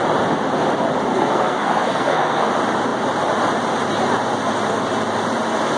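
Steady rushing of a creek flowing over rocks below a waterfall.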